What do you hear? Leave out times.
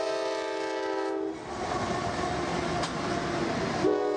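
Air horn of a CSX GE AC4400CW freight locomotive sounding a series of blasts, long, long, short, long, the pattern of a grade-crossing warning. Between the blasts the locomotives rumble and the wheels clatter over the rails as the train passes.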